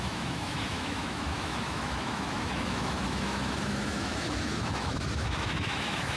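City street traffic passing on a rain-wet road: a steady rush of tyres and engines, with a louder tyre hiss from a passing vehicle over the last second and a half and a sharp click just before the end.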